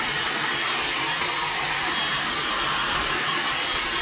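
Electric heat gun running steadily, its fan blowing a constant rush of hot air over a PVC pipe to soften the plastic.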